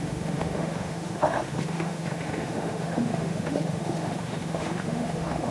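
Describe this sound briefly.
Hands sloshing and squelching in shallow muddy water while groping for fish.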